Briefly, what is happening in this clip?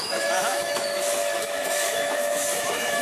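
Rolling noise and wheel clatter of a moving train, heard from its open doorway.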